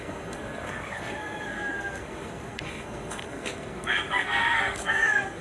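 A rooster crowing: a loud crow about four seconds in lasting about a second and a half, with a fainter crow from farther off about a second in.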